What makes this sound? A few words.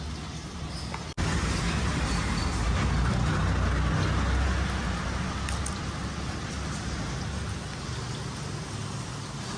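vehicle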